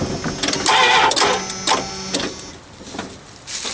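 A van with a dead battery, its key turned: a few knocks, then a rapid mechanical chatter for about a second before it stops, typical of a starter solenoid clicking on too little battery power while the engine does not crank.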